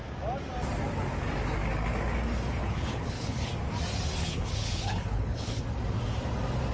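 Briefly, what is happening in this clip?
Street ambience: road traffic noise with vehicles passing and people talking nearby.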